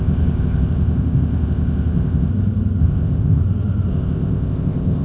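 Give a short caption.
Stadler GTW diesel light-rail car running at speed, heard from inside the passenger cabin: a steady low diesel drone and rumble of wheels on the rails.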